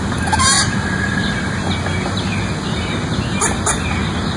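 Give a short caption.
A squirrel making short, chicken-like barking calls, each dropping quickly in pitch.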